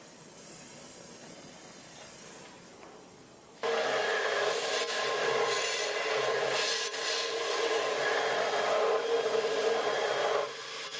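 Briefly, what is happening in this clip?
Oxy-acetylene torch flame hissing steadily as a steel rod is heated.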